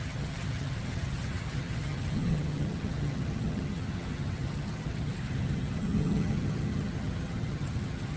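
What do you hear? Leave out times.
Thunder rumbling over steady heavy rain.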